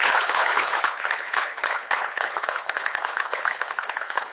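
Audience applauding: dense clapping at first, thinning to more scattered claps toward the end.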